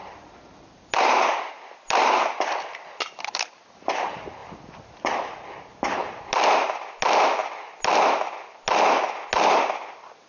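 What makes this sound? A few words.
pistol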